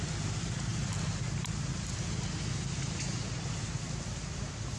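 Steady outdoor background noise, a low rumble with a hiss over it, broken by a few faint sharp clicks, one about one and a half seconds in.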